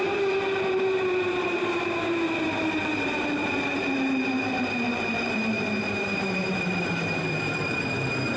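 Paris Métro MF 01 train braking as it pulls into the station. Its traction motors' whine falls steadily in pitch as it slows, over the rumble of the cars rolling past, with a steady high tone above.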